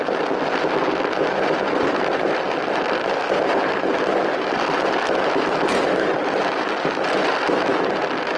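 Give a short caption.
Many fireworks and firecrackers going off at once, their bangs and crackles running together into a continuous din with no pauses.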